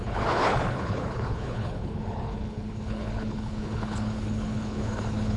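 Skis sliding and scraping on hard-packed snow, with a swoosh about half a second in, then a steady low hum from about one and a half seconds in as the skis glide up to a chairlift terminal.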